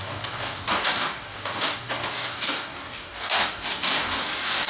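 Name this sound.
paper kite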